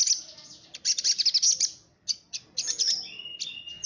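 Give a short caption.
Male olive-backed sunbird (sogon) singing loudly and almost without a break: bursts of rapid high trills and chirps, mixed with short downward-sliding notes.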